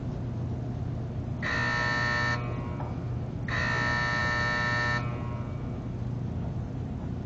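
Electric warning buzzer sounding twice, once for about a second and once for about a second and a half, over a low steady electrical hum. It is the warning ahead of the arc flash test being fired.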